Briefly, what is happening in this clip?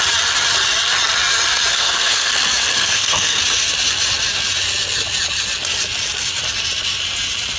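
Electric drive motors of a homemade 4WD Arduino RC jeep whirring as it is driven through grass and dirt.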